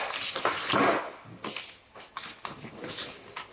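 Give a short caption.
Glossy wrapping paper rustling and crinkling as it is folded and pressed around a cardboard carton.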